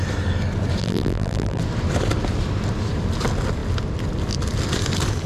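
Items being handled and shifted around on a car seat: scattered light knocks and rustles over a steady low rumble.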